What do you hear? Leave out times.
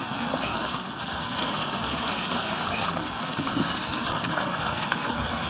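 Steady splashing and trickling of a small pond waterfall as water spills over a stone ledge into the pond below.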